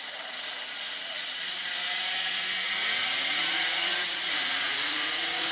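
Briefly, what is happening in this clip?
Small motorcycle engines running as the bikes ride slowly.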